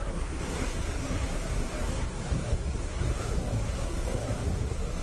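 Heavy wind buffeting on a helmet-mounted camera microphone while riding a KTM 690 supermoto at road speed. The bike's single-cylinder engine runs steadily underneath the wind rush.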